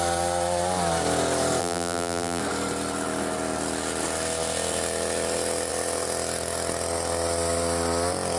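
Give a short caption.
Small petrol engine of a compact tracked snow vehicle running while it tows a rider on skis over snow.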